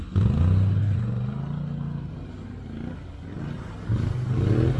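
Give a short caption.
Can-Am Outlander 850 ATV's V-twin engine revving as the quad backs out of a rut.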